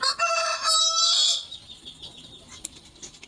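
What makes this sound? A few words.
rooster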